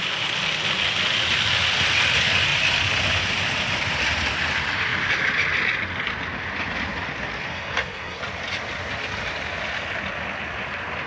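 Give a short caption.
Several motorised Lego trains (Powered Up and 9V) running on plastic track: a steady rolling rattle and motor whir that swells as trains pass close by.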